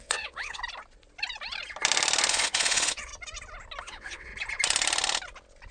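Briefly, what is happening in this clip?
Domestic fowl calling in the background. Two loud bursts of noise cut through.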